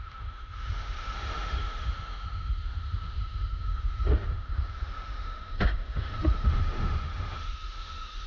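Wind buffeting the microphone of a handheld camera over small waves lapping at the shoreline, with a faint steady high whine underneath. Two sharp knocks from handling the camera stick, about four and five and a half seconds in.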